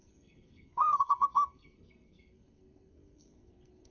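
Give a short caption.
Zebra dove (perkutut) cooing.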